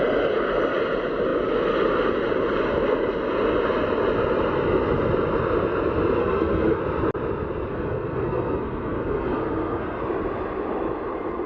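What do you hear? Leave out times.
Tupolev Tu-204-300 airliner's two PS-90A turbofan engines during the landing roll.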